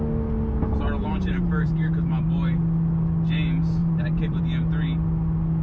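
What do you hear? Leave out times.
Modified Mk5 Toyota Supra engine, fitted with an aftermarket downpipe, intake and charge pipe, accelerating hard, heard from inside the cabin. The revs climb, dip briefly and climb again.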